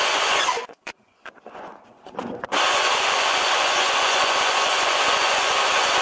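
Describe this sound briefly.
DeWalt table saw running and cutting plywood, a steady loud motor-and-blade noise.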